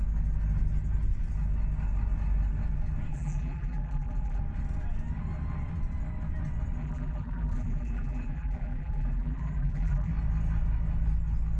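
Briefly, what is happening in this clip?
Volvo B9TL double-decker bus's six-cylinder diesel engine and drivetrain heard from the upper deck while under way: a steady, loud low drone that shifts in pitch and strength a couple of times as the bus changes speed.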